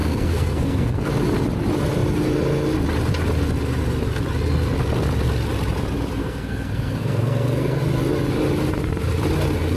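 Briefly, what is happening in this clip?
Yamaha Ténéré 700's parallel-twin engine running under way, its note rising and falling with throttle and gear changes.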